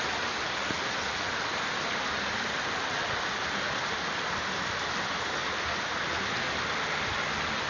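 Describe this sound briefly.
Heavy storm rain falling steadily onto a flooded street, a constant hiss, with runoff water flowing over the road.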